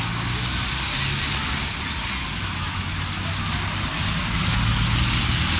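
Small engine running steadily with a low hum, over a hiss of street and crowd noise; it gets a little louder near the end.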